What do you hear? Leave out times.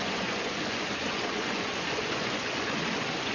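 Small mountain stream splashing down a little cascade over mossy rocks: a steady, even rush of running water.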